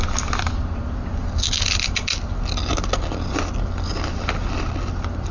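A crinkly plastic snack bag rustling with a few sharp crackles as a chip is taken out, then fainter crunching as the crisp bacon-flavoured chip is bitten.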